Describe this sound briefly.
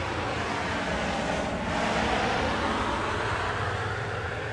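A vehicle passes on a snow-covered road, its tyres hissing through the snow and slush.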